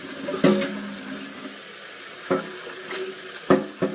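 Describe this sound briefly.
Kitchen tap running steadily into the sink while dishes are washed by hand.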